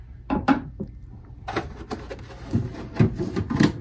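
Display cabinet door and a tennis racket being handled: a couple of light knocks about half a second in, then a run of knocks and rubbing through the last two seconds as the cabinet door is shut.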